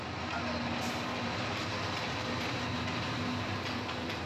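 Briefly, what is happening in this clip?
Diesel locomotive passing close by, its engine running with a low hum. Passenger coaches follow it, rolling past with wheels clicking over the rail joints.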